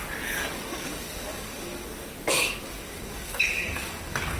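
Hushed table tennis hall between points, with one short cough about two and a half seconds in and a brief high squeak about a second later.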